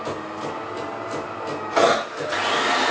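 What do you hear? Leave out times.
DeLonghi Magnifica ESAM 4500 bean-to-cup coffee machine working through an automatic cappuccino cycle.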